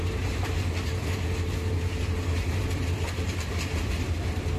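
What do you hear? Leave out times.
Parabat Express passenger train running on the rails: a steady, loud, heavy rumble of wheels and carriages with some clickety-clack.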